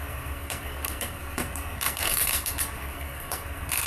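Clear plastic blister packaging crackling and clicking in the hands in irregular bursts, busiest a little past halfway, as it is flexed and pried to free a small figure's cap stuck inside.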